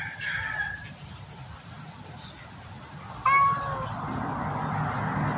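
A cat meowing: a faint call at the start, then a clear, slightly falling meow about three seconds in. A rushing background noise builds toward the end.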